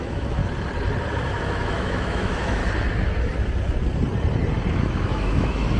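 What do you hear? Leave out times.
Cars driving slowly past at close range, with the sound of their engines and tyres over a steady low rumble of outdoor street noise.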